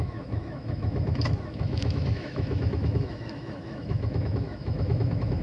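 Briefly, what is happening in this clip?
Opel car engine being cold-started in severe frost. A few clicks and a short silence come first.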